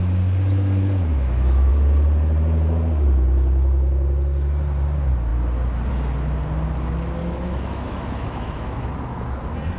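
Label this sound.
car engine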